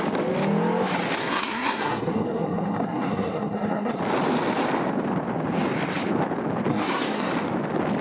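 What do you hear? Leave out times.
Audi 80 Avant quattro driving on a snow-covered road while towing a snowboarder on a rope: engine and tyres on snow under heavy wind rushing over the microphone held outside the car.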